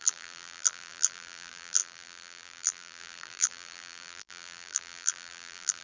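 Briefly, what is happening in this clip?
Little tube-nosed bat (Murina ussuriensis) calls.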